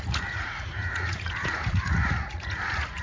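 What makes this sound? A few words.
animal call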